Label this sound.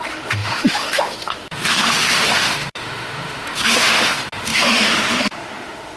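pouring water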